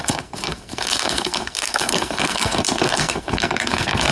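Crinkling and rustling of a foil zip-lock pouch being handled, a dense run of irregular crackles starting about a second in.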